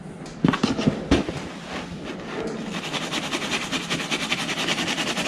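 Stick marker scrubbed rapidly back and forth through a stencil onto a woolpack: a fast, even, scratchy rubbing. It is preceded by two sharp knocks about half a second in as the stencil disc is set against the bale.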